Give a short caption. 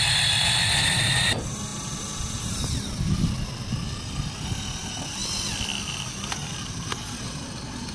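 LEGO Technic electric motors and gear trains whirring and clicking as the RC off-road car drives, in several short cut-together stretches.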